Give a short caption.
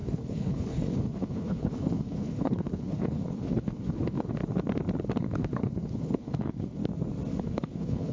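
Wind buffeting the microphone of a motorcycle riding at road speed, a steady low rush, with the bike's engine running faintly underneath.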